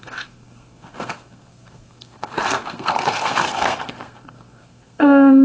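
Packaging of a box of supplement sachets crinkling as it is handled, for about two seconds from roughly the middle, with faint handling ticks before it. Near the end comes a short hummed "mm" from a woman.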